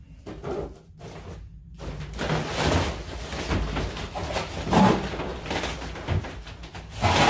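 Rustling handling noises with a single short knock about four and a half seconds in.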